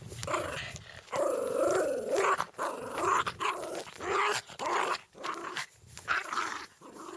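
A dog growling in a run of short bouts that rise and fall in pitch, with brief pauses between them.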